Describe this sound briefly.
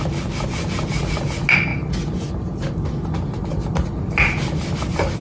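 Wooden rolling pin rolling dough out thin on a floured bamboo cutting board: a steady low rubbing.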